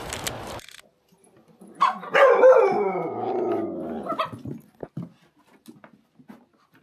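A dog gives a short yelp, then one long howl that falls steadily in pitch over about two seconds. Before it, about a second of wind noise on the microphone cuts off suddenly.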